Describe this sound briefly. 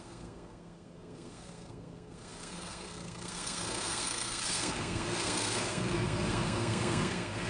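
High-pressure water jets of a touchless automatic car wash spraying the car, heard from inside the cabin as a loud, dense hiss over a steady low hum.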